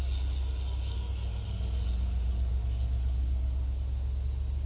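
Bus engine running steadily under load as the bus climbs a long, steep mountain grade, heard from inside the cabin as a deep, even rumble.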